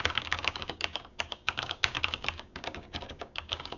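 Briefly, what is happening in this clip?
Fast, continuous typing on a Cherry MX 8100 keyboard with vintage-ish Cherry MX Brown tactile switches and injection-lubed stabilizers.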